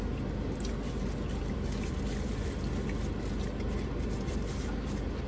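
Car engine idling, a steady low hum heard inside the cabin.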